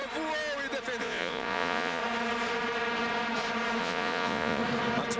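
Massed vuvuzela horns in a stadium crowd, droning together on one steady pitch.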